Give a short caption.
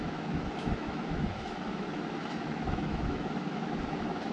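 Steady, loud rumbling background noise, with a few faint clicks from the metal tripod stand's legs and clamps as it is handled and adjusted.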